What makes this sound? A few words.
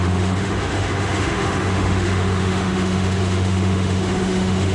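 combine harvester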